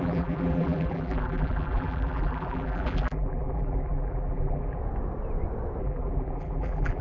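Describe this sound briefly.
Wind rushing over the microphone of a handlebar-mounted camera as a mountain bike rolls across grass, a steady low rumble. The bike rattles.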